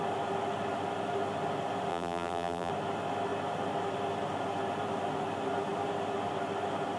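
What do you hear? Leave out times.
Steady background hum from a washing machine running at full spin.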